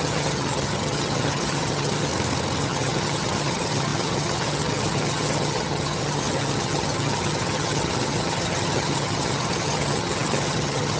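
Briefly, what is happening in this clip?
Both Rolls-Royce Merlin V-12 engines of a de Havilland Mosquito running together with propellers turning, a loud steady drone.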